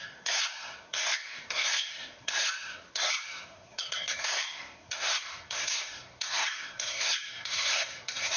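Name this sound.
hand file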